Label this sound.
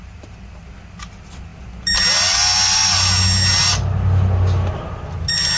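drill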